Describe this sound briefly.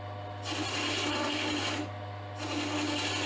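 A chisel cutting a spinning olive wood pen blank on a small wood lathe.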